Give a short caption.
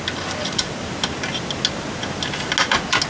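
Scattered light clicks and taps of small plastic wire connectors being handled and plugged in on a battery charger's circuit board.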